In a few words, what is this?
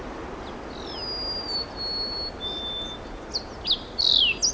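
bird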